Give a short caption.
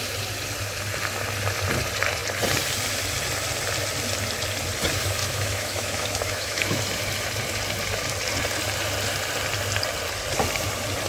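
Raw chicken pieces sizzling as they go into hot oil and browned onions in a pressure cooker.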